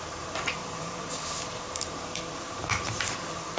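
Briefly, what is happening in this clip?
Plastic K'nex rods and connectors snapping together by hand: a few sharp, short clicks.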